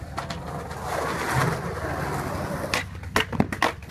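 Skateboard wheels rolling on concrete, then several sharp clacks near the end as the board hits the pavement in a missed trick.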